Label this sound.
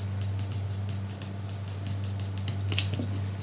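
eraser on paper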